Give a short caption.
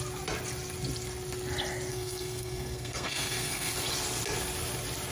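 Hot sausage links sizzling in olive oil in a frying pan, a steady hiss, with a few sharp clicks of metal tongs against the crock pot.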